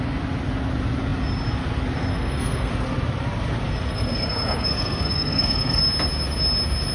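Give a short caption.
Diesel engine of a tractor-drawn aerial ladder fire truck running loud and deep as the truck pulls out and drives off.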